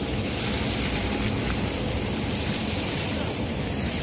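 Steady hiss and splash of small fountain jets spraying into a shallow reflecting pool.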